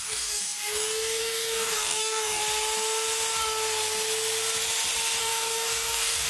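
Router on a Pantorouter joinery machine running with a steady whine and wood-cutting noise while cutting tenons. Its pitch dips slightly and it gets louder about half a second in, then holds steady.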